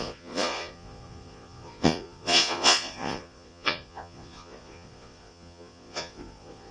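Wooden spoon knocking and scraping against a metal cooking pot while stirring a stew: about six separate knocks, the loudest few between one and a half and two and a half seconds in.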